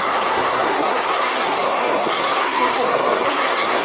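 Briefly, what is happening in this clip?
ES1 'Lastochka' (Siemens Desiro RUS) electric multiple unit passing close at speed.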